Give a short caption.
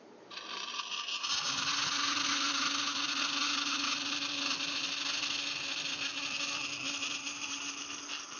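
A 26-inch DoAll vertical bandsaw cutting a notch out of a metal panel.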